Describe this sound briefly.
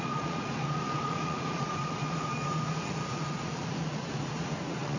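Steady loud din of lead smelter machinery with a low hum.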